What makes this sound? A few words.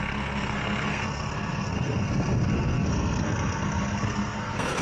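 truck engine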